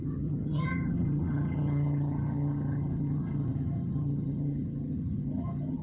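A motor engine running with a low steady hum, dying away about six seconds in, with a short high-pitched call about a second in and another near the end.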